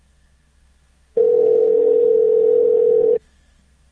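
Telephone ringback tone heard over the phone line: one steady two-second ring starting about one and a half seconds in, the signal that the called phone is ringing and has not been answered.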